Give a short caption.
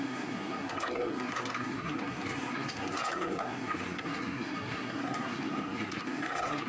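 Hydraulic rock breaker on a Manitou backhoe loader hammering into a rock boulder: a rapid, steady pounding over the running diesel engine.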